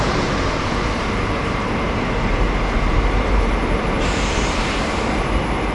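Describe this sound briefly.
City street traffic: motor vehicles passing with a steady low rumble, broken by a few brief knocks.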